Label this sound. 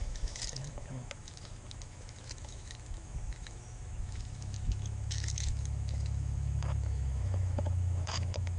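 water splash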